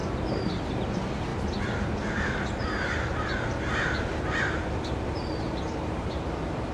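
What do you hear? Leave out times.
Birds calling, crow-like: three runs of several short calls, with fainter higher chirps in between, over a steady background noise.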